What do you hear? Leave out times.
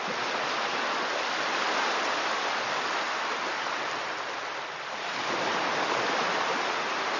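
Sea waves washing ashore.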